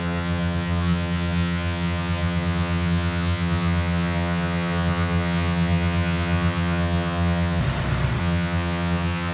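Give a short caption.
Morgan Plus 4's four-cylinder engine idling steadily, with an even low rumble.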